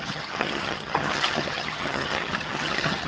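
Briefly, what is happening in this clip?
Double-bladed paddle dipping and splashing in calm sea water as a stand-up paddleboard is paddled along, in irregular splashes, with wind on the microphone.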